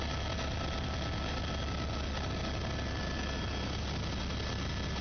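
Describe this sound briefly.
Helicopter in flight heard from inside the cabin: a loud, steady drone of engine and rotor with a heavy low rumble and a few faint, steady whining tones above it.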